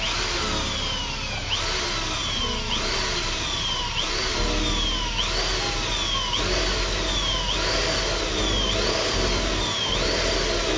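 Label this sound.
power drill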